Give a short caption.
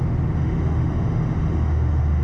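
Pipistrel Velis Electro, a battery-powered two-seat trainer aircraft, flying low overhead: a steady low hum from its electric motor and propeller, with no combustion-engine noise.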